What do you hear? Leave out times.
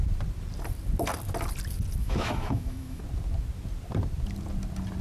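Scattered knocks, clatters and rustling of hands and gear against a plastic fishing kayak while a caught fish is handled aboard.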